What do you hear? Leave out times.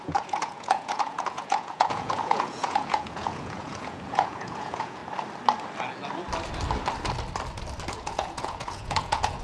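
Horses' hooves clip-clopping at a walk on a paved village street, a steady run of hoof strikes throughout, with people talking in the background.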